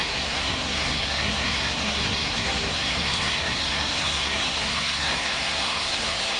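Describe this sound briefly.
Band sawmill running steadily as its blade rips Wadang wood beams: an even hiss of cutting over a low steady hum.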